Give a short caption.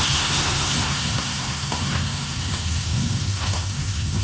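Chopped garlic and spring onion sizzling in hot oil in a nonstick wok, stirred with a wooden spatula that now and then ticks against the pan.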